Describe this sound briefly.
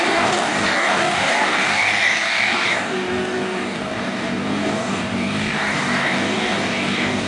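Off-road 4x4 pickup truck engine revving hard under load on a dirt course, its pitch rising and falling.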